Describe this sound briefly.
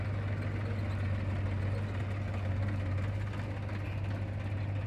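Diesel engines of a JCB 3DX backhoe loader and a farm tractor running steadily as the backhoe bucket loads soil into a steel tractor trolley, with soil pouring in. The engine sound changes abruptly a few times.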